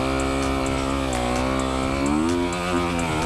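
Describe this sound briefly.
Honda CRF250 dirt bike's single-cylinder four-stroke engine running under load on a steep uphill climb.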